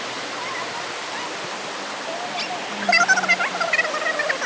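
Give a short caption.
Steady rushing of a mountain stream.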